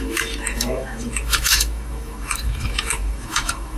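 Computer keyboard keystrokes: faint, irregularly spaced clicks as a few characters are typed and deleted.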